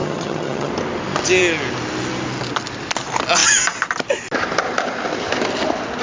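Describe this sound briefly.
Skateboard wheels rolling on concrete sidewalk, with sharp clacks of the board popping and landing flat-ground tricks several times through the stretch.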